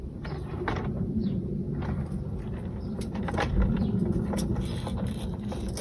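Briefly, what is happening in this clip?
Gardena Sileno City robotic lawn mower driving, a low steady hum with scattered light clicks and knocks.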